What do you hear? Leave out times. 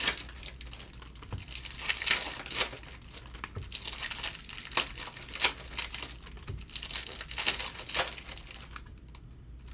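Foil wrappers of Bowman Chrome hobby packs being torn open and crinkled by hand, in spells of crinkling with short pauses between.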